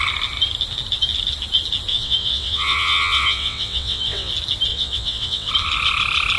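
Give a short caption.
A chorus of pond frogs calling.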